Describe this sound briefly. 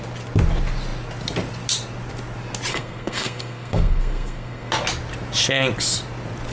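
Topps Formula 1 trading cards being handled and sorted: scattered short clicks, slides and rustles of card stock.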